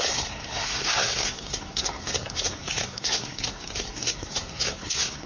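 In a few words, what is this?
water splashing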